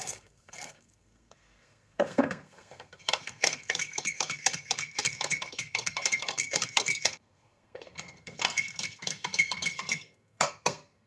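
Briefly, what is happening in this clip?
A metal spoon stirring tomato paste into water in a plastic measuring jug, in several bouts of quick scraping and clinking against the jug.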